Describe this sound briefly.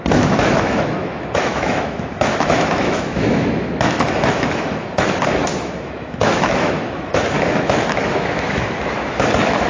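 Diwali fireworks going off all round: aerial shells bursting overhead and firecrackers cracking. A dense run of sharp bangs and crackle.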